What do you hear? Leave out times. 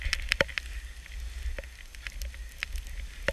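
Skis running through deep powder snow, with many short scraping crunches.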